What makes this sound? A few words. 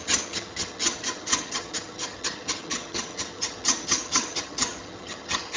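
knife scraping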